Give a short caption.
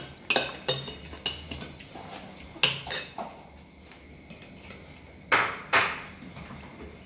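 Metal spoons clinking and scraping on plates as people eat, in irregular knocks.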